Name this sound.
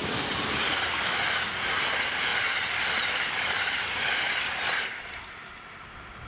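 train horn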